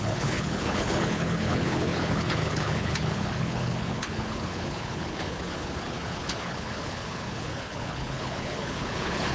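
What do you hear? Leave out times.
Street traffic noise: a steady engine drone that swells and eases, with a few faint clicks.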